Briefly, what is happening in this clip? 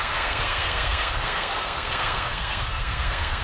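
Skis hissing and scraping over packed snow while skiing downhill, with wind buffeting the GoPro Max's microphone as a steady low rumble.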